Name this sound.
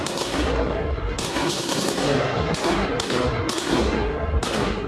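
fireworks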